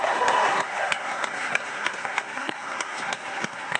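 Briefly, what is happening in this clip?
Large crowd applauding and cheering.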